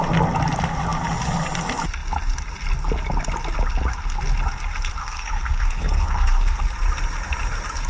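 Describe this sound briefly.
Muffled underwater water noise picked up through a camera housing: a steady gurgling, rushing haze with a low rumble. It changes abruptly a few times at edits.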